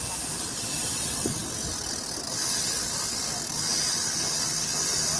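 Steady seaside ambience: an even hiss of wind and shallow harbour water, with no distinct events standing out.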